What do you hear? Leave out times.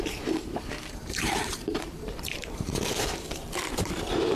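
Close-up eating sounds: a person biting into crunchy pastel-striped cubes and chewing them.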